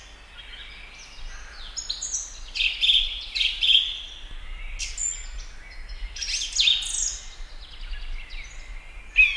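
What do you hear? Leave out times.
Wild birds chirping and singing: quick falling whistled notes.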